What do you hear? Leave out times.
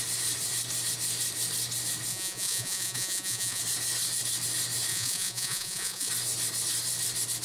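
220-grit sandpaper rubbing in quick back-and-forth strokes on a wooden shotgun stock wet with Tru-Oil, wet-sanding the finish into a slurry to fill the grain.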